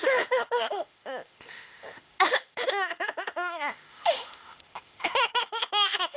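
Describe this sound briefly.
A 10-month-old baby laughing in repeated bouts, with short coughs from another person between them. The coughing is what sets off the baby's laughter.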